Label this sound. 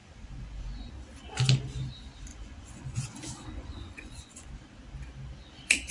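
scissors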